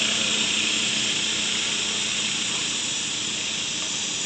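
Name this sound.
insects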